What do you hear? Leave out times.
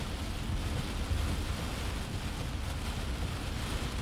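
Heavy rain pelting a car's windshield and roof, heard from inside the moving car, over a steady low rumble.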